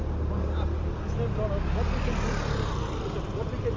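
Night street ambience: people talking nearby over a steady low traffic rumble, with a rushing swell, like a vehicle going past, about halfway through.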